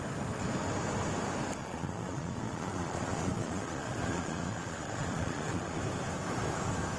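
Steady rushing wind noise on the microphone of a Honda CBR250R ridden at speed, with the motorcycle's engine and road noise underneath.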